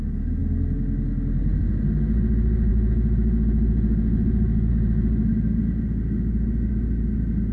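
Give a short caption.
Ursus C-355 tractor's four-cylinder diesel engine running steadily under load while pulling a two-furrow plough through hard ground, heard from inside the cab.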